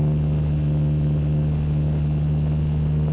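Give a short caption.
Radio-controlled Super Cub model plane's motor and propeller running steadily in flight, heard from a camera mounted on the plane: a loud, even drone with a thin high whine above it.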